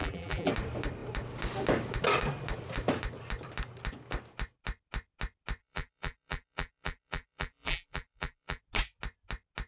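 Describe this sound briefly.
Object percussion.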